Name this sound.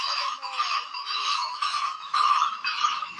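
bells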